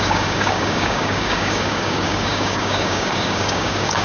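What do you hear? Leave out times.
A small bird calling.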